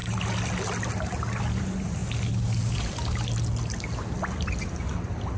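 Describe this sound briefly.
Water trickling and dripping off a wet magnet-fishing rope as it is hauled up out of a river, with scattered small drips.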